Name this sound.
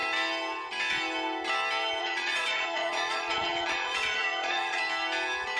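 church bells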